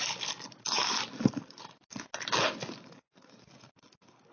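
Foil trading-card pack wrapper crinkling and tearing as it is opened by hand, in two louder bursts and then fainter crackles that die away near the end.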